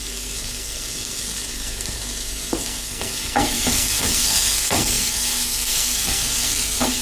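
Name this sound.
frying pan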